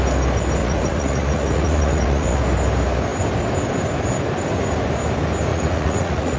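Insects chirping in a repeated high pulsing trill over a steady background hiss of outdoor noise. A low rumble underneath drops away about halfway through.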